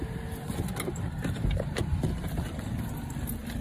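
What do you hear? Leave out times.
Car heard from inside the cabin as a steady low rumble, with several knocks and rubs from the phone being handled.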